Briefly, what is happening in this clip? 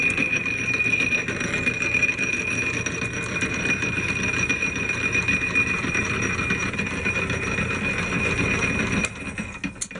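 A.D. Vance No. 12 blacksmith drill press driven by a 3/4 hp Emerson electric motor, running steadily with a high steady tone and a rapid mechanical clatter.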